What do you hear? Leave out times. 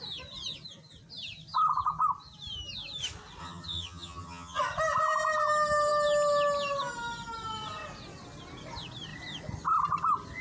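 Caged zebra dove (perkutut) singing.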